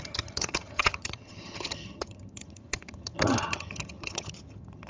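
Pokémon booster pack wrapper crinkling and tearing as it is worked open by hand: quick crackles and rips, with a short vocal sound near the middle.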